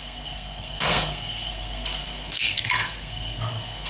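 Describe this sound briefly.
Eggs being cracked one after another on the rim of a glass mixing bowl.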